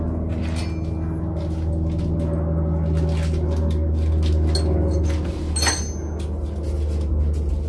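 Steady low background hum with scattered small clicks, and about six seconds in a sharp metallic clink with a brief high ring: steel hand tools knocking together as a socket extension bar is fetched.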